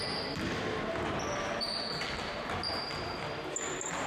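Basketball shoes squeaking in short, high chirps on a hardwood gym floor as players run and cut, with a basketball bouncing now and then and voices echoing in a large hall.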